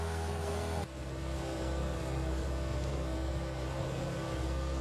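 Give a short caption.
Small boat's outboard motor running at a steady speed over a constant hiss.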